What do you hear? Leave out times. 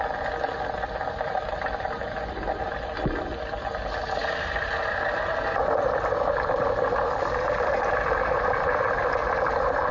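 Marinated pieces deep-frying in a pan of hot oil.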